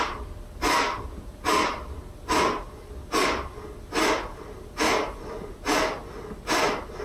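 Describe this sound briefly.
Kapalabhati (breath of fire) breathing.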